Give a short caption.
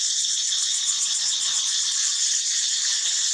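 A steady, high-pitched chorus of insects buzzing without a break, with a few faint short rustles beneath it.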